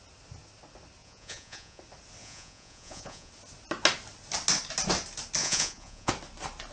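Small plastic pot being handled, shaken and knocked to get flies down into it. After a quiet stretch of faint handling clicks, a run of about five sharp clattering knocks comes in quick succession about four seconds in.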